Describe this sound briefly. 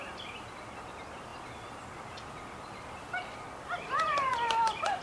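Airedale Terrier puppy whining.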